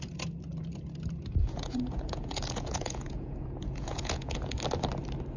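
Thin plastic packaging crinkling and crackling as it is handled, in short scattered bursts, with one dull thump about one and a half seconds in.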